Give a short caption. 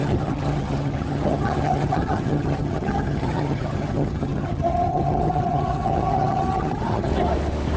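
A paddling crew on a Khmer long racing boat shouting and calling in short bursts over a steady low drone and wind on the microphone.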